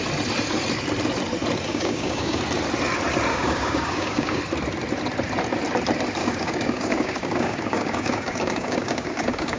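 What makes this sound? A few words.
rain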